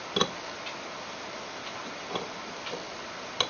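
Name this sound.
piston ring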